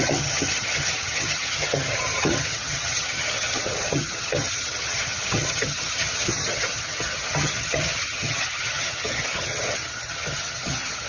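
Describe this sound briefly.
Spring onion and grated coconut sizzling in an oiled wok while a wooden spatula stirs them, with a steady frying hiss and irregular light knocks and scrapes of the spatula against the pan.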